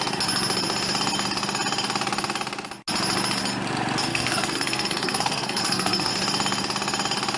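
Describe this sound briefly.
Sped-up chef's knife chopping on a wooden cutting board.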